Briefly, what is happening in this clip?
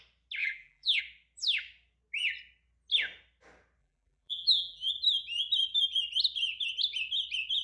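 Songs of two Brazilian songbirds in turn: a yellow-bellied seedeater and a red-cowled cardinal (galo-de-campina). Short fast trilled phrases come first.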